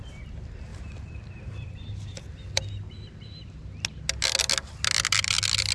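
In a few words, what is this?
fishing gear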